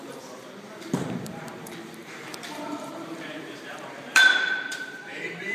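A metal baseball bat strikes a ball with a sharp crack and a ringing ping that fades over about a second, past the middle. A duller thud comes about half a second in.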